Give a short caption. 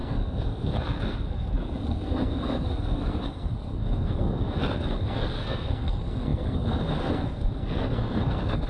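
Wind rushing over the microphone, mixed with the scraping of a snowboard over snow during a downhill run.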